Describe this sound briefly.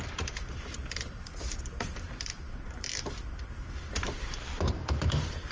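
Irregular clicks and knocks of a hand tool working the two 8 mm bolts behind a Jeep TJ's steering-wheel airbag, over a steady low hum.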